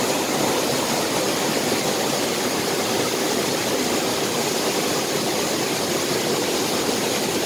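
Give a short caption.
Small waterfall cascading over rocks into a pool: a steady rush of falling water, easing slightly in loudness over the stretch.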